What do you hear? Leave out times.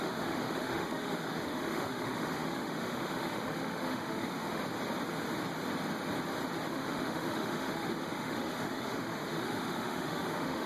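Heaters and fans of a bed bug heat treatment running, a steady, even rush of blown air that does not change.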